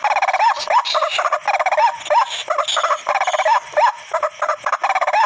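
White-breasted waterhen calls, a fast run of repeated harsh notes that rise and fall in pitch, played back through a small speaker as a lure.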